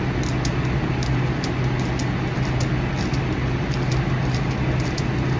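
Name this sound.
wood carving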